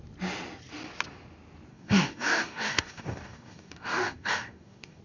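A woman's faint, short gasps and ragged breaths, several in a row, a few with a small catch of voice: the frightened breathing of someone who has just been held down by the face.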